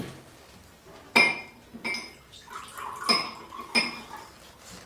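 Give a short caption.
Spoons clinking and scraping against bowls, with dishes knocking on a wooden table.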